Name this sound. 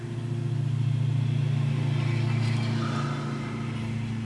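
hand tools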